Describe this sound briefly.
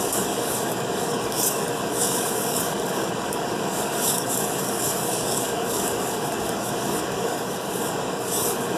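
Garlic cloves being crushed and rubbed between bare feet on a cloth.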